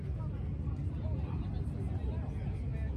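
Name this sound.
engine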